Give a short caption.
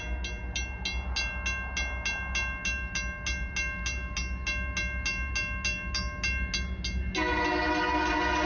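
A WCH mechanical crossing bell ringing in rapid, even strikes. Over it.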